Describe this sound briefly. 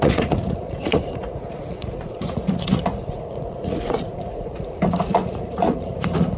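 Split hardwood kindling being fed into the fuel tray of an Ooni Karu pizza oven: scattered knocks and scrapes of wood against the steel hatch opening.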